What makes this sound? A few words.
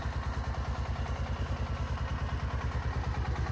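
truck engine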